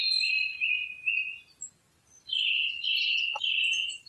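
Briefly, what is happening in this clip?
Birds chirping and calling, many short high notes coming in runs with brief pauses between.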